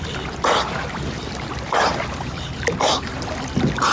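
A bull terrier swimming with a ball in its mouth, puffing sharp breaths through its nose about once a second over faint water lapping.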